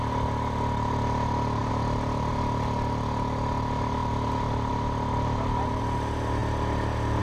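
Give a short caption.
Small outboard motor running steadily at cruising speed, driving an inflatable boat, its pitch holding even throughout.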